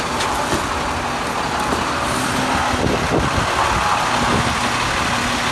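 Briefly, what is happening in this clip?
Sterling LT7500 rear-loader garbage truck's diesel engine running steadily close by.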